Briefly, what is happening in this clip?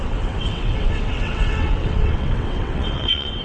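Busy multi-lane road traffic heard from above: a steady rush of passing cars, buses and motorcycles.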